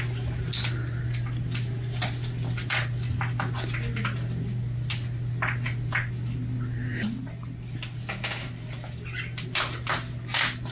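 Scattered soft clicks and rustles of plastic as an IV infusion bag and its tubing are handled in gloved hands, over a steady low hum.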